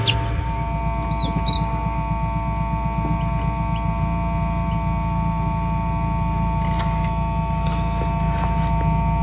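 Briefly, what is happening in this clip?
Newly hatched chicks peeping inside an incubator: short, high, falling peeps in small clusters over the incubator's steady hum.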